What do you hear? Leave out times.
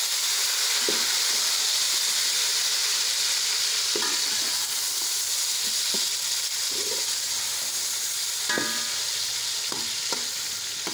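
Chopped tomatoes and green chilies frying in hot ghee with fried onions, a loud steady sizzle. A steel ladle stirs them, clicking and scraping against the metal pot a few times.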